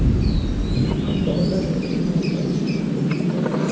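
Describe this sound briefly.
Small birds chirping, short high calls repeating again and again, over a steady low rumble.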